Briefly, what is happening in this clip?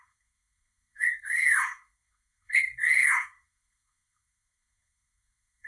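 Indian ringneck parakeet calling.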